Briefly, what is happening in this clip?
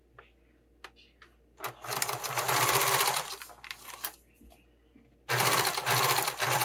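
Domestic electric sewing machine stitching a seam through two layers of vinyl: a short burst of stitching.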